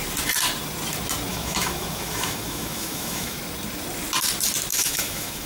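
Rustling, crinkling and light clicks of clothes and shopping being rummaged through by hand, in two short bursts: one near the start and another about four seconds in.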